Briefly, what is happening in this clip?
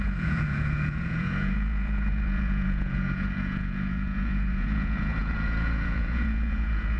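Ducati motorcycle's twin-cylinder engine running hard on track, heard from onboard along with the rush of riding.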